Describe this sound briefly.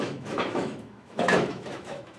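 Workshop handling noises, rubbing and sliding scrapes as something is moved about.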